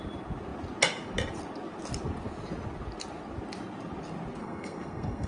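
A metal spoon or fork clinks once sharply against a plate about half a second in, followed by a few fainter clicks of cutlery and dishes, over a low steady background hum.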